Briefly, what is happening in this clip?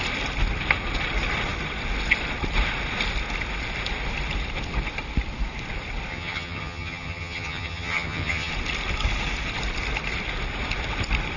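Sea kayak paddled through choppy water in a strong breeze: wind buffeting the microphone, small waves slapping against the hull and paddle blades dipping.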